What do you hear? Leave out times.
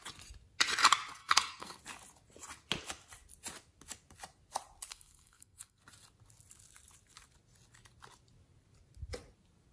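Thin plastic moulds, a plastic piping bag and a clear cup crinkling and crackling as soft modelling clay is peeled and squeezed out of them. The sound comes in bursts with quiet pauses between.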